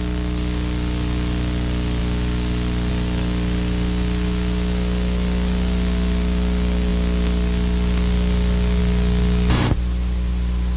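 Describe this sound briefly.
Steady electrical hum with tape hiss from an analog video transfer.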